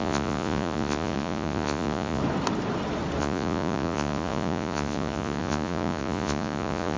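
SC200 cold welder (a micro pulse TIG/spot welder) firing repeated spot-weld pulses on 0.49 mm black iron sheet: a sharp tick about every three quarters of a second, over a steady low rushing noise.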